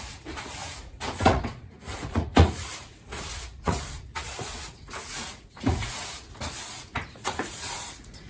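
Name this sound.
broom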